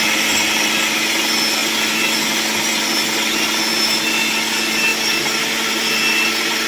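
Kitchen mixer grinder running steadily with an even hum, grinding cooked coriander, tomato, onion and chillies into chutney paste; it stops abruptly at the very end.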